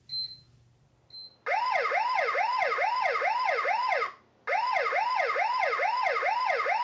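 Eufy HomeBase 2's alarm siren sounding in two bursts of about two and a half seconds each, a fast warbling sweep about three times a second. Before it come three short high beeps about a second apart, the exit-delay countdown after the system is armed.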